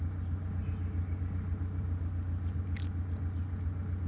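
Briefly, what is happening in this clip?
A steady low rumble of machinery or an engine running, with a few faint short crunches of a cat chewing dry kibble.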